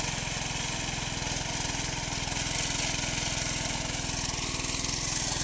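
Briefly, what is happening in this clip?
Small petrol engine of a portable abrasive rail-cutting saw running steadily at speed, its disc grinding through a steel rail with a continuous high hiss.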